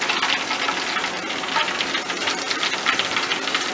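Hot oil crackling and sizzling in a pan in which green chilies and curry leaves have just been fried, a steady dense patter of small pops.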